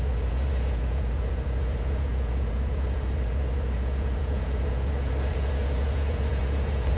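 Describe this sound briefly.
Single-engine light aircraft's piston engine and propeller droning steadily inside the cockpit.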